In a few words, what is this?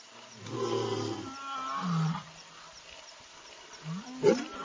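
tiger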